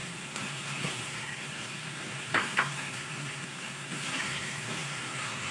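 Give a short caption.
Chicken, carrot and potato pieces sizzling in a hot wok while a spatula stirs and scrapes them.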